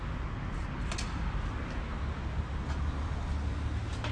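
Steady low rumble of road traffic along a city street, with a few short sharp clicks, one about a second in and another near the end.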